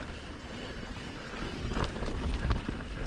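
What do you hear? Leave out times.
Mountain bike rolling fast down a dirt trail: continuous rumble of tyres and rattle of the bike, with frequent knocks as it hits bumps.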